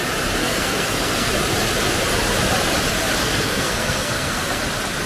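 Steady city street noise, an even hiss of passing traffic, swelling a little about two and a half seconds in.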